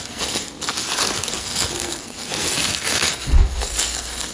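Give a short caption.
Clear plastic cling wrap crinkling and tearing in irregular bursts as it is pulled off a small wooden toy bird by hand.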